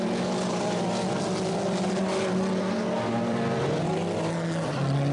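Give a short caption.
Several autocross cars' engines racing together on a dirt track, loud and continuous. The revs rise and fall over and over as the cars accelerate, shift and back off for the corners.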